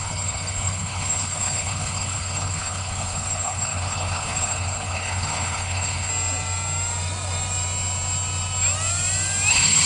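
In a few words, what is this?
electric motor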